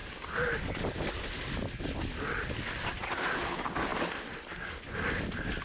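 Wind rushing over the camera microphone, with the rattle and knocks of a mountain bike descending a rough trail at speed.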